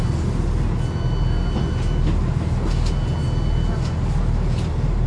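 Diesel multiple-unit train idling at a station stop, its underfloor engine giving a steady low rumble heard from inside the carriage. Two long high-pitched beeps, each about a second long, sound about a second apart.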